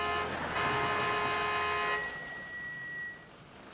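Truck horn blaring: a short blast, then a longer one lasting about a second and a half, over the truck engine's low running.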